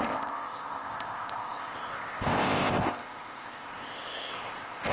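A person blowing hard at a burning mullein-leaf and beeswax candle in three breathy puffs, the middle one the longest. The flame does not go out.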